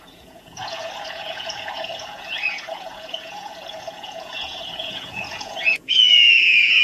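A busy wash of water and flock sound from gulls swimming on the water, starting about half a second in. After an abrupt cut comes a loud, high scream that falls in pitch and lasts over a second: the call of a bird of prey.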